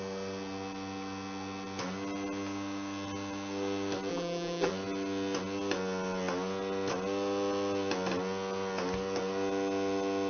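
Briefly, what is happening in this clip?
Small electric air compressor of a fischertechnik pneumatic model switching on with a click and running with a steady hum. Its pitch dips briefly now and then, along with scattered clicks.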